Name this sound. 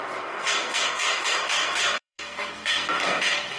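lathe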